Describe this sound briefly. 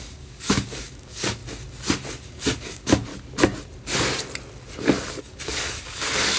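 Hands squeezing and kneading slime: a dense run of small sticky pops, crackles and squelches.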